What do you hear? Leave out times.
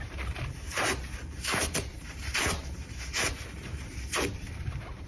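Slices of microfiber car sponge foam being torn apart by hand.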